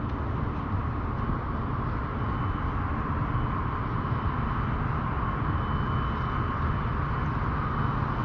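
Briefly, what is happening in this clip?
Steady outdoor background noise: a low wind rumble on the microphone over a constant distant traffic hum.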